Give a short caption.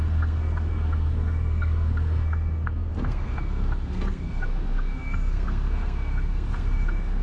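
Mercedes Actros tractor unit's diesel engine running at low revs while reversing, heard from inside the cab, with its reversing alarm giving an even series of beeps nearly the whole way through and a faster regular ticking alongside.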